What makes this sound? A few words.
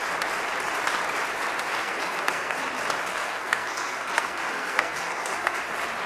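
applause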